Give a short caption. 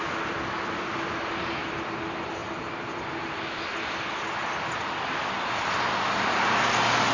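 Airbus A321-200 jet engines at taxi power, a steady distant rumble and hiss.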